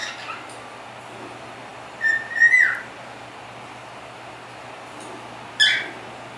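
Cockatiel whistling and chirping: a few short chirps at the start, a held whistle a little over one and a half seconds in that ends in a falling slur, then one short call near the end.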